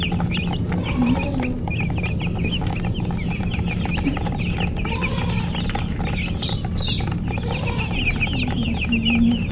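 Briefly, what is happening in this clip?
A flock of chicks peeping in a dense, continuous chorus, with a lower call now and then over a steady low hum.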